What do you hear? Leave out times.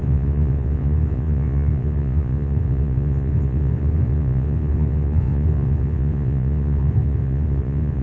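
Steady in-flight cabin noise of a jet airliner: the low, even drone of engines and airflow heard inside the cabin.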